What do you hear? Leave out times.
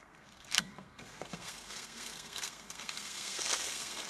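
Thin plastic film crinkling and rustling as it is handled and pulled off a large clear plastic sheet.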